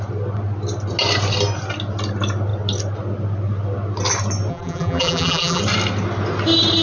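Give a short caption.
Steel kitchenware clinking and knocking now and then as a stainless mixer-grinder jar, its lid and bowls are handled, over a steady low hum.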